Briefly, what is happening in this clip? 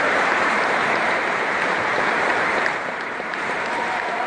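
Crowd applauding.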